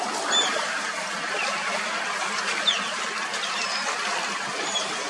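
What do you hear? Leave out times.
Steady rushing, trickling water-like noise.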